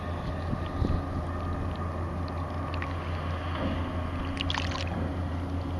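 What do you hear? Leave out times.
Dredger's engine running steadily out on the river, heard as a low drone.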